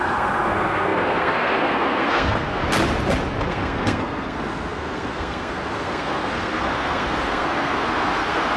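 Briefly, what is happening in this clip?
A Boeing 767 jetliner's engines rush in loud and steady overhead.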